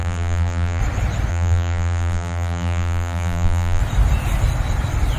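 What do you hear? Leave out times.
Outdoor ambience: a steady low rumble, with a few faint bird calls now and then.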